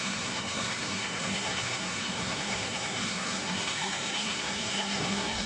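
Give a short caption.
Reactor cooling fan running with a steady whir and low hum. Faint high whistling tones come and go over it.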